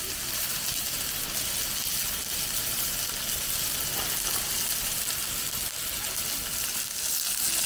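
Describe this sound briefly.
Beef steak searing in a cast-iron skillet over a wood fire.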